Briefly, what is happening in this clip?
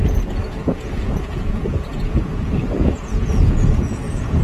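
Taxi car driving along a road, heard from inside: a steady low rumble of engine and tyres.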